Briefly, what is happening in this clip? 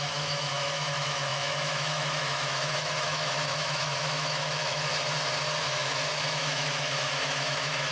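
Hexacopter's electric motors and propellers whirring as it descends and hovers low to land.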